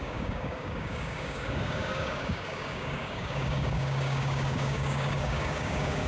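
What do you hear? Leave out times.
Pierce tiller aerial ladder fire truck's diesel engine running as the truck pulls in and parks.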